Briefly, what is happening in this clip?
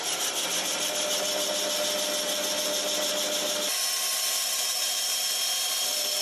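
Bandsaw running and cutting through a sheet of plywood, the blade hissing steadily through the wood over a motor hum.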